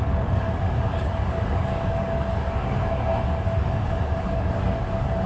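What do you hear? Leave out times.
Running noise of a Mark IV passenger coach at speed, heard inside the vestibule by the gangway: a loud, steady rumble with a steady whine over it.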